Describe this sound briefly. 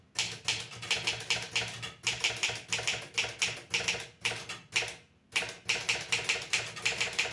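Olivetti Studio 46 manual typewriter being typed on.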